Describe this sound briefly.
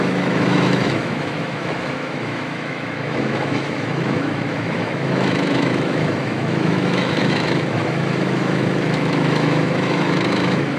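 Small boat's outboard motor running steadily under way, with water rushing and splashing along the hull.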